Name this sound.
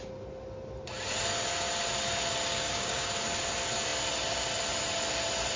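power tool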